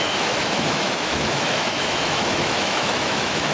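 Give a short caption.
Heavy hailstorm: hail falling on rooftops and the street, a steady, even wash of noise that holds level throughout.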